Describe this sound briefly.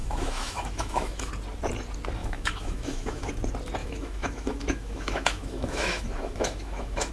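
A person chewing mouthfuls of rice and curry eaten by hand, with many irregular wet mouth clicks and smacks.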